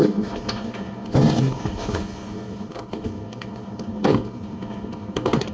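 Two solid thuds, about one and a half seconds in and again past four seconds, as sealed trading-card boxes are lifted out of a cardboard shipping case and set down on a table. Lighter taps and clicks of the boxes being handled come in between and near the end.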